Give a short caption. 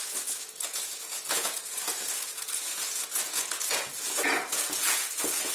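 Plastic stretch wrap around a parcel crinkling and crackling as it is slit and picked open with a folding knife, with scattered sharper scratches of the blade on the plastic.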